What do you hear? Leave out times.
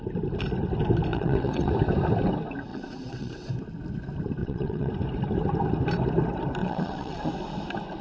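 Scuba regulator breathing underwater: long gurgling rushes of exhaled bubbles alternate with shorter hissing inhalations, with a few sharp clicks scattered through.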